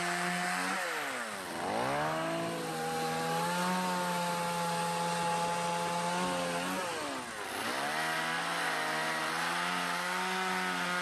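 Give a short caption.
Stihl two-stroke chainsaw carving a log.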